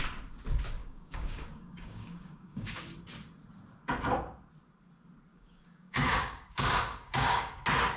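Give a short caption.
Repeated hammer blows on a wooden door frame, coming in runs of sharp strikes.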